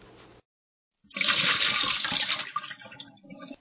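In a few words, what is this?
pouring liquid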